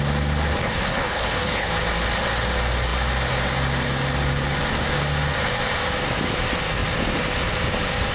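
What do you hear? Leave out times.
2009 Holden Commodore's 3.6-litre V6 idling steadily under the open bonnet.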